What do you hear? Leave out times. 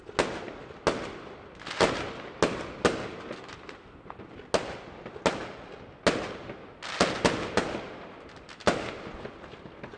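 Aerial fireworks bursting in quick succession.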